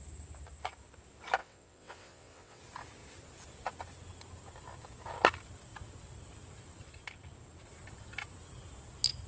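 Scattered light clicks and taps of a small fire-kit tin and pouch being handled and opened, about ten in all at irregular intervals, the sharpest about five seconds in.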